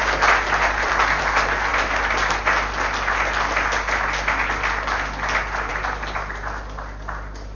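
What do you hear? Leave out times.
Audience and people on stage applauding.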